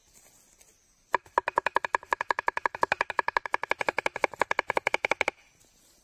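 Large broad-bladed knife chopping a vegetable kebab mixture on a wooden board: a fast, even run of blade strikes, each with a short metallic ring, lasting about four seconds, then a single chop near the end.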